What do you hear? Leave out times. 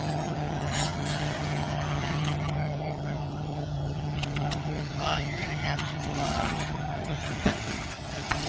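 Indistinct background voices of people talking over a steady low rumble, with scattered clicks and knocks.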